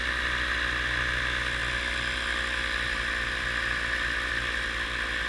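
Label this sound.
paramotor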